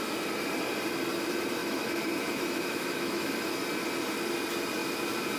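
Steady mechanical roar from stall kitchen equipment, with a few faint, steady whining tones above it, unchanging throughout.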